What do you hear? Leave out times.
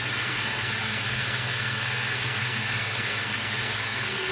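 Sovol SV06 3D printer running a print: a steady fan whir over a low hum.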